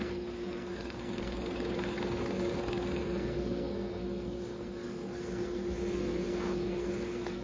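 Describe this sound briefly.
A drill press running a large Forstner bit, boring a series of weight-relief holes into a wooden guitar body, with a shop vacuum running alongside to clear the chips.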